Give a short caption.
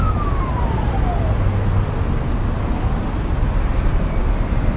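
Emergency vehicle siren in city traffic.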